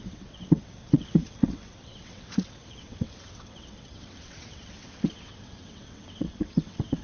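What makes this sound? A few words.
footsteps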